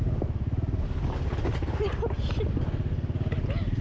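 Motorbike engine running at low speed with a rapid, even low putter, heard from the pillion seat while riding.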